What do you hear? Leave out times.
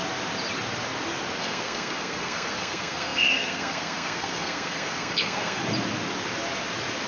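Steady rushing of running water.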